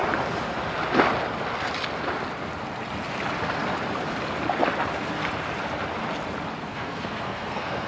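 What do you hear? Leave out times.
Wind buffeting the microphone over choppy sea water, a steady rushing that swells in several gusts.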